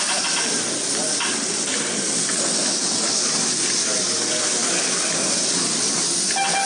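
Slot cars racing on a multi-lane routed wooden track: a steady high hiss from their small electric motors and tyres, with a few light clicks.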